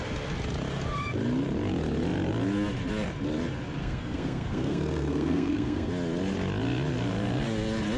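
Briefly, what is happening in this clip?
Beta RR 300 single-cylinder two-stroke dirt bike engine, heard on board, revving up and down continuously as the throttle is opened and closed, with a few brief drops in revs.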